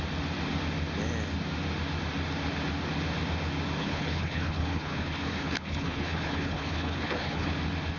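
Steady low machinery hum from the gold-melting furnace and foundry equipment while molten gold pours into a row of ingot moulds, with a faint steady high whine over it. A single sharp click about five and a half seconds in.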